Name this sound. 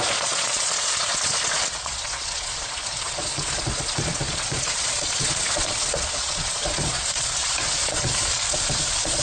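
frying onions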